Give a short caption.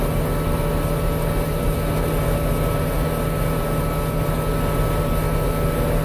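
Kubota M6040 tractor's four-cylinder diesel engine running at a steady speed. It makes an even drone with a thin steady high tone over it.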